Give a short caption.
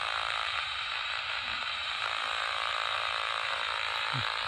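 Philips AE1500 pocket radio on AM, tuned between stations and held over a robotic lawnmower's boundary wire, giving a continuous rattling buzz from the wire's loop signal, the noise that shows the cable is still carrying signal at that spot.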